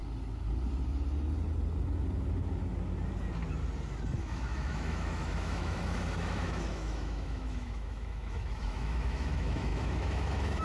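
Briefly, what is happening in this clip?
Heavy diesel engines of a dump truck and a wheel loader running and revving.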